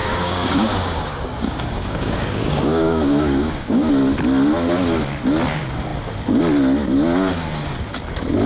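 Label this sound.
dirt bike engine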